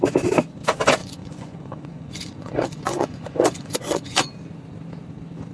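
Light clicks and knocks from handling a thin baklava dough sheet: a wooden rolling pin on a wooden board and the sheet being laid into a metal baking tray. The handling sounds stop about four seconds in, leaving a faint steady hum.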